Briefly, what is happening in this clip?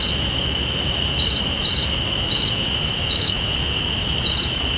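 Crickets at night.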